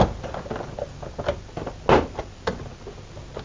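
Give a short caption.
Light scattered clicks and ticks of a plastic TV back cover being pressed into place and small screws being picked up and driven in with a hand screwdriver, with two sharper knocks.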